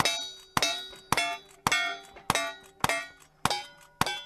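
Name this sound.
steel target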